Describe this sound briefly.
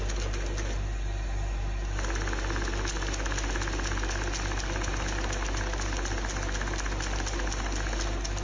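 Banknote counting machine running: a steady motor hum with a rapid, dense clicking flutter as the notes are fed through one after another.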